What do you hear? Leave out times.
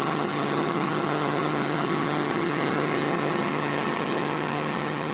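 Kohler home standby generator's engine being cranked by its starter on a freshly fitted 12-volt battery.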